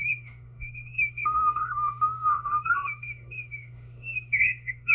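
Single-sideband voice signal on the 10 m band heard through a Yaesu FT-991A transceiver as the tuning dial is turned. The station is off-frequency, so the voice comes through as high, warbling whistles and chirps rather than words, over a steady low hum.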